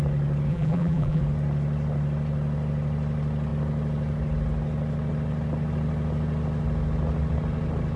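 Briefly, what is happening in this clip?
International 9200's Cummins M11 inline-six diesel running steadily at constant revs under way, heard from inside the cab, with a steady drone that holds one pitch throughout.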